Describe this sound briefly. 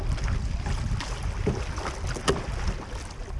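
Water rushing and splashing around a kayak hull as it runs a shallow riffle, with wind buffeting the bow-mounted microphone.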